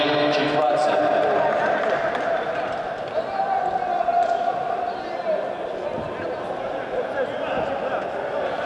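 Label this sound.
wrestling match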